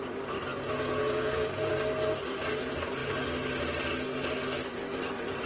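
Scroll saw running steadily with a low hum while it cuts out an inside hole.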